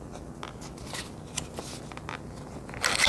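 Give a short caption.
Paper and cardboard packaging of a small product box being handled.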